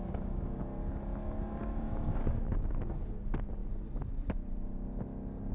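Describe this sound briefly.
2017 Ford Shelby GT350R's 5.2-litre flat-plane-crank V8, heard from inside the cabin at full throttle on a race track. Its pitch climbs under acceleration and drops at each upshift.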